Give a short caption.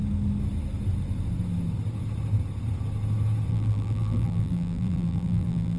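Car engine running low and steady as the car drives slowly, picked up close from the hood, its pitch rising and falling a little with the throttle.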